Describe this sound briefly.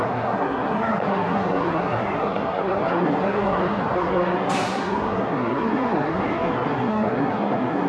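Steady city street traffic: vehicles running past on a busy road.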